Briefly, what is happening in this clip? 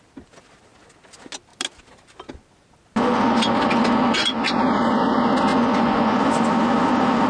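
MIG welder tack-welding steel.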